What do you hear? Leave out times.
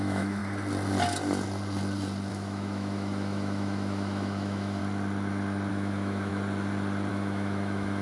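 A 5 hp lawn mower engine running steadily at constant speed.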